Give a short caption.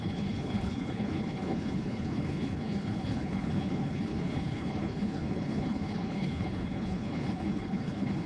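Steady cabin noise inside a Boeing 767-300 airliner descending on approach: a continuous rush of airflow and jet engine hum, with several steady whining tones and a few high ones slowly drifting in pitch.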